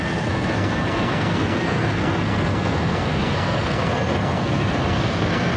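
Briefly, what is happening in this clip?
Jet airliner engines at high thrust, heard across the airfield.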